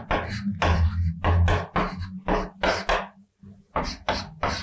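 Chalk on a blackboard while an equation is written: a quick run of sharp taps and short scrapes, several a second, with a brief pause a little past the middle.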